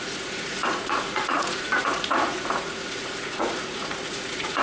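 Wooden spatula stirring and scraping in a nonstick pan, with a soft sizzle of garlic, ginger, green chillies and deggi mirch frying in hot oil for a tadka. The scrapes come in quick, uneven strokes, thickest in the first few seconds and fewer toward the end.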